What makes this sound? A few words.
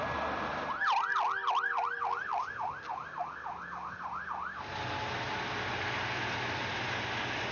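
helicopter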